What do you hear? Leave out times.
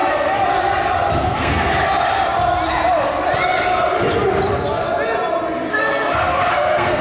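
Basketball being dribbled on a hardwood gym floor during live play, under continuous shouting and chatter from players and spectators, echoing in a large gymnasium.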